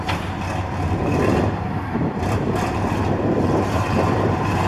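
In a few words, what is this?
truck engine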